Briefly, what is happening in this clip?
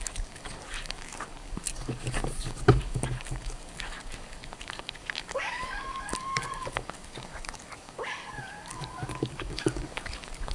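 Calico cat eating cooked fish flakes off a tray: many small wet clicks and smacks of chewing, biting and licking.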